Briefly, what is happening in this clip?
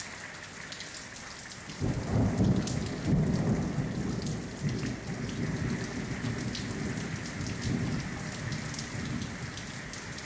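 Steady rain.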